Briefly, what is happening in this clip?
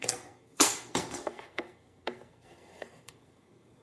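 Kitchen utensils and cookware being handled: scattered clicks and knocks, with two short flurries of clattering.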